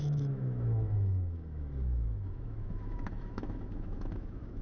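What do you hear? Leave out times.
Small car's engine heard from inside the cabin, driven slowly with the revs rising and falling several times as it accelerates and eases off.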